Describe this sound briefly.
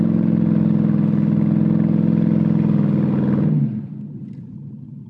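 2003 GMC Sierra 2500's V8 held at steady high revs as the stuck truck spins its tires in mud.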